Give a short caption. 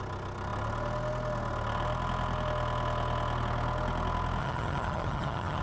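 Diesel tractor engine running steadily.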